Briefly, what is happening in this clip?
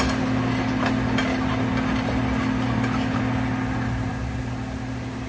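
Kitchen handling sounds: a few light clicks and knocks of utensils and cookware.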